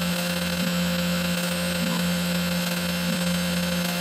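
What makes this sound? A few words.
CNC spindle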